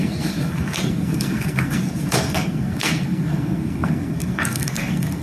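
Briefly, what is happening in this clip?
Sterile gloves being pulled on and handled: a few sharp snaps and soft rustles over a steady low room hum.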